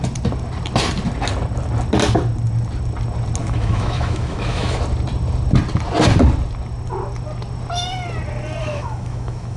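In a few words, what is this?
kitten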